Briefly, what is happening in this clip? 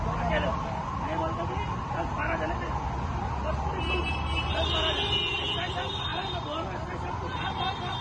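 Raised, agitated men's voices arguing close by over a steady rumble of street traffic.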